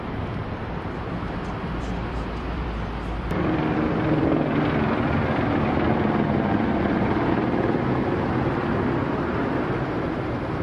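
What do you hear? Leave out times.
Street traffic: a steady wash of passing cars and other vehicles.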